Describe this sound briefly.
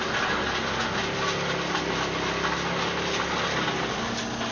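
Plasser & Theurer SFM Compact ballast regulating machine working on track: a steady engine hum under a dense hiss and clatter. The sound shifts in character several times as the shots cut between the plough, the sweeping unit and the stabilisers.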